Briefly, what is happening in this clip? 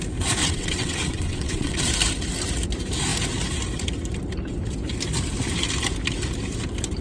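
Paper bags and cardboard food boxes rustling and crinkling as fried food is rummaged through and handled, with scattered small clicks and knocks.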